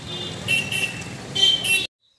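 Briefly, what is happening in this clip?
Street traffic noise with a vehicle horn.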